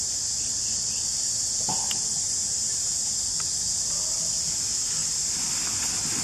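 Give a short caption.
Steady, high-pitched insect chorus droning without a break.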